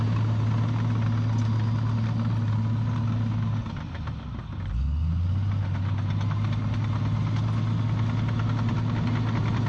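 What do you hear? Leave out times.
Diesel engine of a crawler earthmoving machine running steadily at work.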